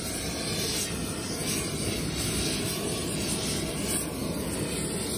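Oxy-fuel gas torch flame burning with a steady rushing noise as it heats an aluminum bar to forging temperature.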